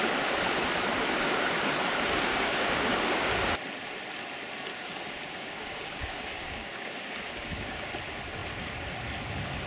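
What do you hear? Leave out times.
Fast-flowing stream rushing over stones, a steady even rush of water.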